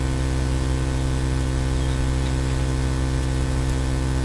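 Steady electrical mains hum with many evenly spaced overtones, picked up by the recording setup, under a faint hiss and a few faint ticks.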